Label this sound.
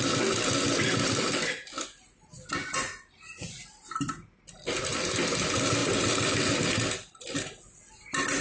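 sewing machine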